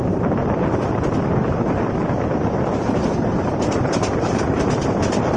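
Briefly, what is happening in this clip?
Running passenger train heard from an open coach door: a steady rumble of the coaches with wind buffeting the microphone.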